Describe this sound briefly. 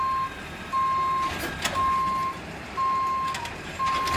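Peterbilt 320 garbage truck with a Wayne Curbtender body running.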